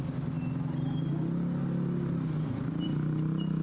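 Motor vehicle engine running close by on the road, a steady low drone whose pitch dips briefly and then settles again near the end.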